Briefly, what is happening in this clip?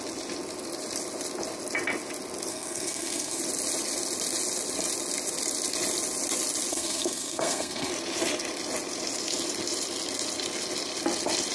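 Chopped onion, carrot, celery, parsnip and garlic sizzling in oil in a frying pan, stirred with a wooden spoon that knocks against the pan now and then.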